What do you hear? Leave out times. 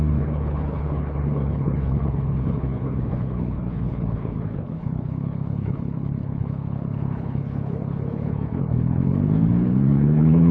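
Yamaha MT-09's 890 cc three-cylinder engine under way.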